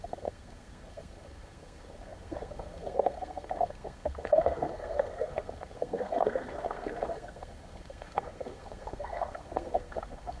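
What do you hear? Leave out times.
Muffled water noise heard through an underwater action-camera housing as a diver moves.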